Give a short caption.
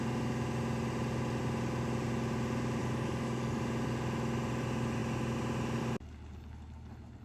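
Diesel engine of a heavily loaded 14-tyre lorry running steadily at idle.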